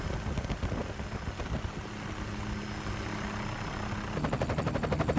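Helicopter engine and rotor hum, steady at first. About four seconds in it turns into a louder, rapid, even blade chop.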